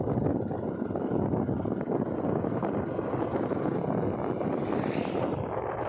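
Wind rushing over the microphone of a moving motorcycle, with engine and road noise under it, and a brief rise in hiss about four and a half seconds in.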